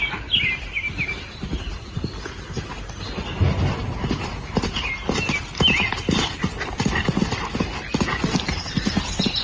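Horse's hoofbeats on a sand arena at a canter, a quick run of dull thuds that gets clearly louder from about three and a half seconds in.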